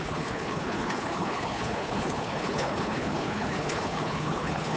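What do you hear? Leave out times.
Idling FDNY fire engine and ambulance engines: a steady low hum under general city traffic noise.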